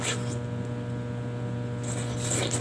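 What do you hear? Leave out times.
A person eating soft papaya: a few short bites, chewing and lip smacks.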